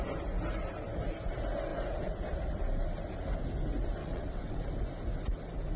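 Hurricane-force wind buffeting a car, heard from inside the cabin: a steady rushing noise with a heavy low rumble, and a brief thump near the end.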